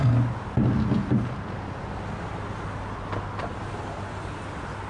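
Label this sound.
glassware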